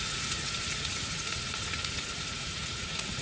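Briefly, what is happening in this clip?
Minced garlic frying in hot olive oil and butter in a large pot: a steady sizzle with a few faint pops.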